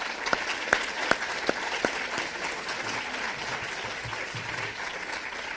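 Audience applauding, with several louder individual claps close by in the first two seconds.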